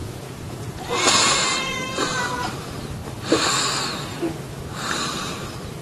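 Recorded cat meows played from a TV: about five separate calls, the first and longest about one and a half seconds in, the rest shorter.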